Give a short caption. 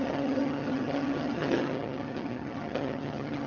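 Sawmill log debarker and its conveyor running: a steady mechanical drone with a constant hum.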